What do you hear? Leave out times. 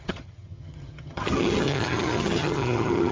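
Honda CR250R two-stroke dirt bike engine with an expansion-chamber pipe, idling low with a few clicks.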